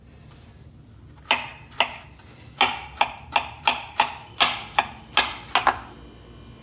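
Knife chopping grilled peaches on a cutting board: about a dozen sharp knocks, two or three a second, starting one and a half seconds in and stopping about six seconds in, with one more a little later.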